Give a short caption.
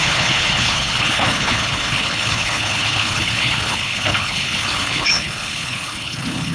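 International MaxxForce DT 7.6 L inline-six turbo diesel idling steadily, gradually growing quieter, with a few faint clicks.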